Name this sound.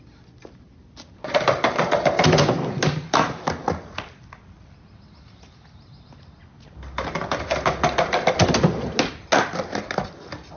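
skateboard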